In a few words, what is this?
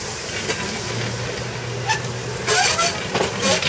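tram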